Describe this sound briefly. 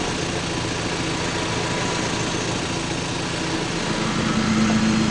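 An engine running steadily at idle.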